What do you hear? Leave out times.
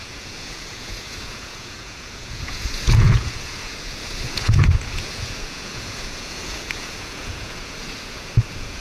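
Whitewater rapids rushing around a kayak at high water, the rush building as the boat runs deeper into the cascade.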